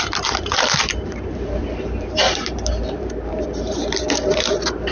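Foil trading-card pack wrapper crinkling and tearing open in rough bursts during the first second. After that come a few brief rustles and clicks as the cards are handled, one about two and a half seconds in and several near the end.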